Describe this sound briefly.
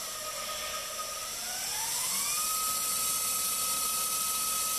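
Small CNC lathe turning a brass part, its motor whining steadily and stepping in pitch as the spindle speed changes.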